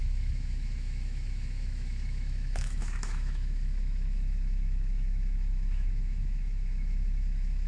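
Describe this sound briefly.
A car engine running low and steady as the tyre rolls over three raw eggs.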